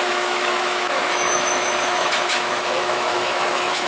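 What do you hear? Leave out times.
Electric toy trains running: a steady mechanical whir and hiss with a constant hum, and a few faint clicks.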